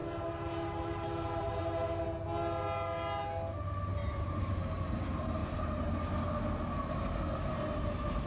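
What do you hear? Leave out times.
Union Pacific AC44CTCWE diesel locomotive's air horn sounding a crossing signal of several long blasts.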